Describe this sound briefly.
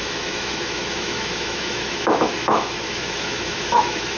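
Ground turkey sizzling in hot oil in a steel pot, a steady hiss.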